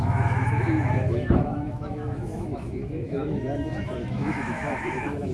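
Goats bleating, two long wavering bleats: one in the first second and another about four and a half seconds in, over background voices.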